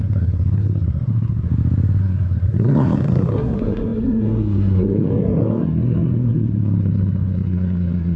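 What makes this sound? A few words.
motorcycle engine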